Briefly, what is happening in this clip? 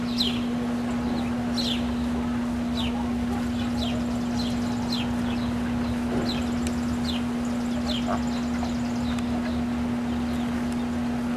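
Mallard ducklings peeping.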